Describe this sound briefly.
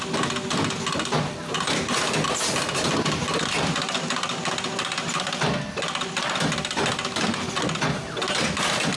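Controls Engineering SB25 book stacker-bander running: a fast, continuous clatter of saddle-stitched books being fed along the infeed and knocked into stacks, with a steady machine tone that comes and goes.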